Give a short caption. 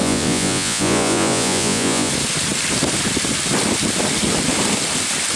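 Wind buffeting the camera microphone in irregular gusts, a steady rushing noise with low rumbles.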